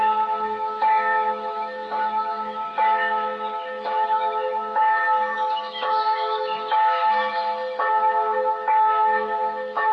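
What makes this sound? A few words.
church bell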